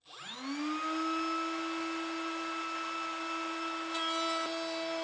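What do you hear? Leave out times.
Wood trimmer (compact router) mounted under a trimmer table switched on, whining as it spins up to speed.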